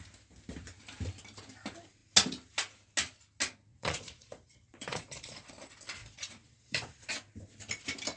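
A string of irregular sharp clicks, knocks and scuffs, loudest a little under two and a half seconds in: footsteps on a gritty dirt floor and small pieces of split wood being handled and knocked together.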